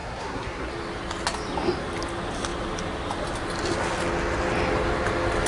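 Steady background rumble and hiss with a faint hum, growing slightly louder about three and a half seconds in, with a few faint light clicks.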